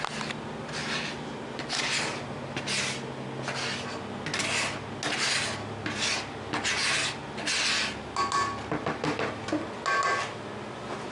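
Powdered sugar being shaken and tipped out of a bowl into a stainless steel stand-mixer bowl: a series of soft rasping swishes about once a second, with a few light clinks a little after the middle.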